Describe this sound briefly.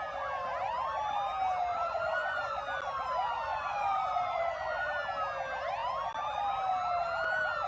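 Several police sirens wailing at once, out of step, so their rising and falling wails overlap in a continuous tangle.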